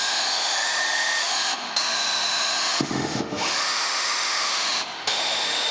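Power drill driving a long KonstruX full-thread wood screw through a stud-wall frame, its motor whining steadily. The drill eases off briefly three times, about two, three and five seconds in, and after the second pause it spins back up with a rising whine.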